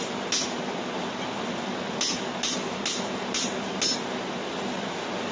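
Hand hammer striking a steel punch driven into the eye of a red-hot steel hammer head to expand it: sharp metallic clinks with a brief high ring. Two blows, a pause, a run of five about half a second apart, then one more near the end.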